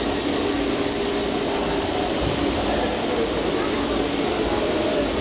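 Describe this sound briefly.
Steady engine-like hum of a 1:14 scale RC model truck, with voices chattering in the background.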